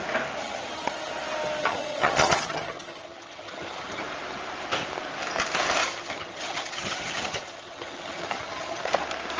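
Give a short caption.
Caterpillar excavator demolishing a wood-frame house: timber cracking and splintering.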